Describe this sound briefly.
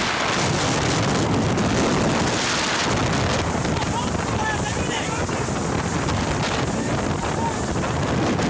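Cyclone-force wind with driving rain, battering the phone's microphone in a loud, unbroken rush of noise.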